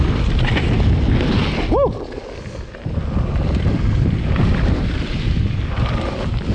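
Wind buffeting an action camera's microphone over the rattling rumble of mountain bike tyres on a gravel trail. About two seconds in there is a short squeal, the loudest sound, after which the rumble drops off for about a second before picking up again.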